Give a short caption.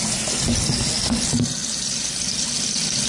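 Kitchen tap turned on and running steadily into a stainless-steel sink while a broken toy ball is filled with water under the stream.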